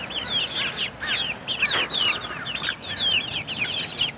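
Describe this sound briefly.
A flock of young Leghorn pullets peeping continuously.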